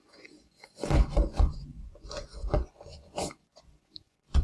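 Cardboard box and packaging handled by hand: a scattering of soft knocks, scrapes and rustles as items are lifted out, busiest about a second in.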